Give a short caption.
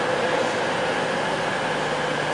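Electric InterCity train hauled by a Class 91 locomotive running past on the station tracks: several high, steady whining tones over the rumble of the wheels.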